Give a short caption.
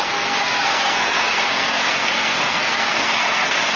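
Engine idling steadily under a constant hiss of noise.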